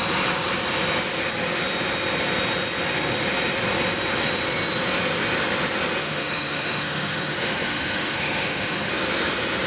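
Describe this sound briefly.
Small homemade model turbojet engine running steadily on a test stand: a steady jet rush with a high-pitched turbine whine that drifts slightly up in pitch and back down.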